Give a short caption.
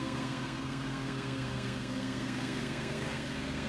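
Gravely zero-turn riding mower running steadily while mowing thick grass, its engine note shifting slightly in pitch now and then.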